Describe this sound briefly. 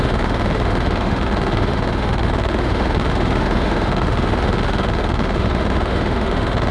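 Helicopter in flight, heard from inside the passenger cabin: a steady, loud drone of engine and rotor, with a few constant whining tones over it.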